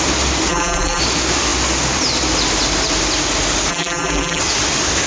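Steady rushing and splashing of a multi-jet plaza water fountain, over a low steady hum, with a few faint high chirps around the middle.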